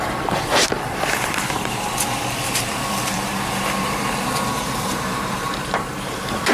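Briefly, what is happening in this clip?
2005 Cadillac Escalade V8 idling steadily, with a few clicks and knocks as the hood is opened.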